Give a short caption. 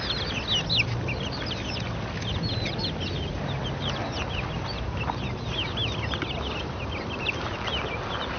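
Chickens clucking in a farmyard.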